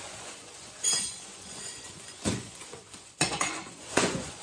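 Shiny metallic gift wrap crinkling and tearing as it is pulled off boxes by hand, in about four sharp rustles roughly a second apart.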